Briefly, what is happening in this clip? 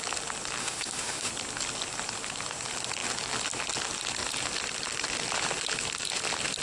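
Graupel mixed with wet snow falling.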